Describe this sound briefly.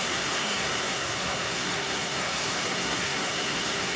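Ming Da four-head CNC mortising machine running, its four high-speed spindles whining steadily as they cut mortises into wooden chair slats.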